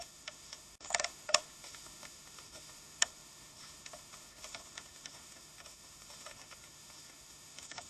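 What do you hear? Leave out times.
House sparrows pecking and husking seed on a feeder.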